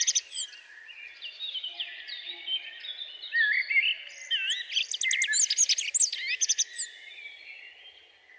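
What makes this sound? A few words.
songbird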